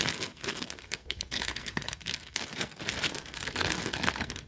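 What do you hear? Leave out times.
Thin clear plastic bags crinkling and rustling as hands dig through packaged cosmetics, with scattered small clicks and taps.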